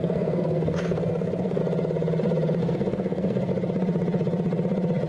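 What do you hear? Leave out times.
Small motorcycle engine idling steadily through a homemade exhaust pipe made from a can, with a fast, even exhaust pulse.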